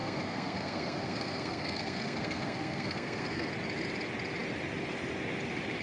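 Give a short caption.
Large belt-driven ceramic ball mills running: a steady mechanical rumble with a faint steady hum.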